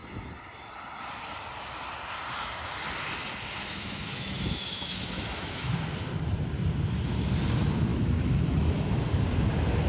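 Cessna Citation X business jet's twin turbofan engines, a steady jet roar that grows louder as it lands and is loudest and deepest after touchdown on the runway. The roar cuts off abruptly near the end, leaving a much quieter steady hum.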